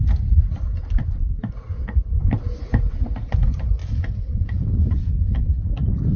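Irregular light clicks and taps, several a second, over a steady low rumble.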